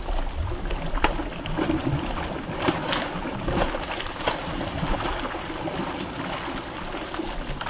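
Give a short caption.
Water splashing again and again as a hooked catfish thrashes at the surface in shallow water.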